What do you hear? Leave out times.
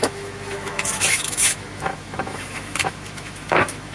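Hydraulic boot-lid pump unit being reassembled by hand: scattered clicks, taps and scrapes of small metal parts and a hand tool against the pump body, irregular and spread throughout.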